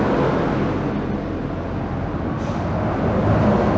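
Pneumatic vacuum brake bleeder running on compressed air: a steady rushing hiss, with a low hum underneath, as it sucks old brake fluid out through the brake caliper's bleed valve.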